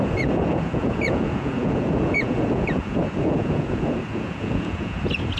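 Ospreys giving short, sharp, downward-falling chirps, about one a second at first, then a higher pair near the end. Under the calls is a low, fluttering rumble of wingbeats on the nest that dies away near the end.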